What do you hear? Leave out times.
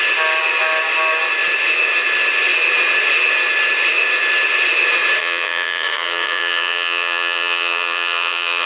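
Sound decoder of an MTH HO Union Pacific 'Veranda' gas-turbine locomotive model playing its turbine sound through the model's small speaker: a steady hissing whine with high steady tones on top.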